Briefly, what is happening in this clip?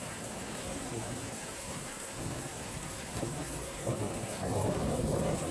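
Rolling thunder over steady heavy rain.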